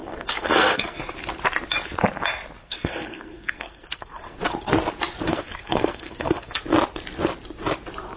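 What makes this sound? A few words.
noodle slurping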